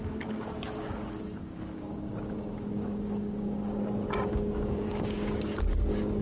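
A boat's motor running with a steady hum. A sharp click about five seconds in, and low thumps of wind on the microphone shortly after.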